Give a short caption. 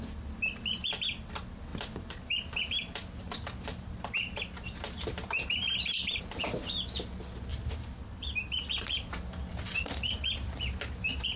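Young chickens peeping.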